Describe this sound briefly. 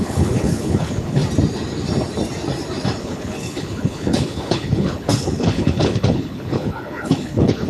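Passenger train running through junction points, heard at an open coach doorway: a continuous wheel rumble with rapid clickety-clack over rail joints and crossings, and some wheel squeal.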